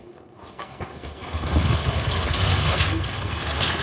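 Shopping cart pushed quickly across a hard store floor, its wheels rumbling and rattling, growing much louder about one and a half seconds in.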